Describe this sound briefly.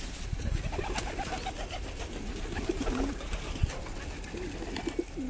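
Racing pigeons cooing over and over, a string of low, rolling coos.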